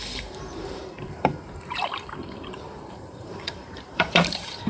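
Water poured from a drinking glass onto sugar in an aluminium pan to start a sugar syrup: a short pour at the start and another about four seconds in, with a few small clicks and a sharp knock just before the second pour.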